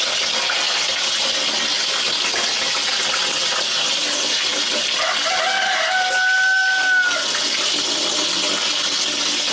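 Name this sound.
tap water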